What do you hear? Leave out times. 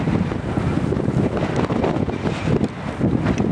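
Gusty wind buffeting the microphone in an uneven rush that swells and eases.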